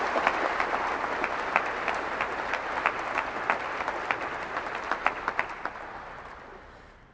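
Audience applauding, a dense patter of hand claps that thins out and dies away over the last second or two.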